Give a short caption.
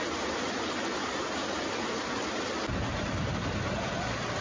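Heavy rain falling steadily on concrete and a corrugated roof, with rainwater pouring off the roof edge and splashing into a plastic tub.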